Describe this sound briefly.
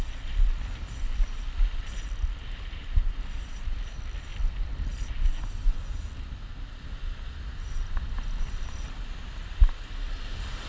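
Wind buffeting an action camera's microphone over breaking surf and water washing around.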